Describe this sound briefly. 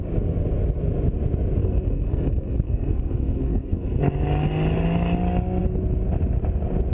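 2016 Porsche Boxster Spyder's flat-six engine pulling under acceleration.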